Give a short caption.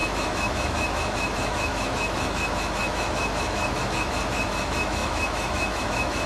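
Laser engraver running as its head rasters back and forth engraving text: a steady machine hum.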